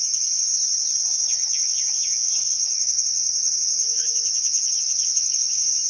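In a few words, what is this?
insects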